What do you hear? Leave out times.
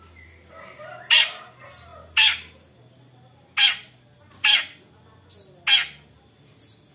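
Long-tailed shrike singing.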